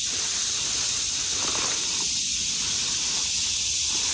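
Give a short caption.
A steady high-pitched insect drone.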